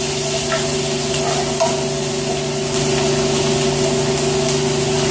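Chopped onions sizzling in hot olive oil in an electric skillet, a steady frying hiss with a couple of faint clicks as pieces drop in. The cook judges the heat probably a bit high.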